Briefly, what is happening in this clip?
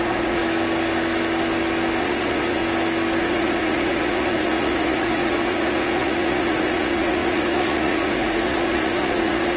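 Steady electrical hum with two constant low tones over an even background hiss, unchanging throughout.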